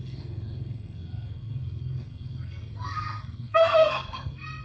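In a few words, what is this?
turkey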